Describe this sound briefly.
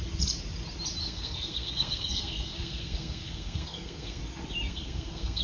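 A small songbird sings two phrases, each a quick run of short high notes falling in pitch, over a faint low rumble.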